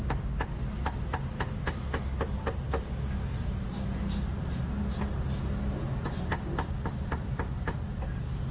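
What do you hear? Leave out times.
Meat cleaver chopping roast meat on a chopping block: a long series of sharp knocks, loosening and tightening in pace.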